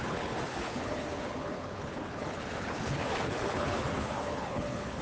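Small waves breaking and washing up over a sandy beach, with wind buffeting the microphone.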